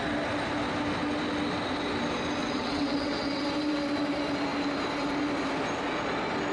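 Amtrak Acela Express train rolling slowly alongside the platform as it pulls in: a steady running rumble with a held low hum and a thin high wheel squeal over it.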